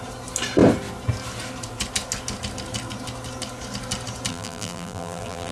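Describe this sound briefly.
Small clicks and taps of tools and parts being handled while a DAT recorder's tape transport mechanism is worked on.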